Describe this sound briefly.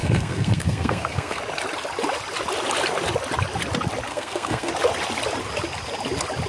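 Water lapping and splashing against rocks, with the crinkling rustle of a plastic bag as bait powder is mixed by hand.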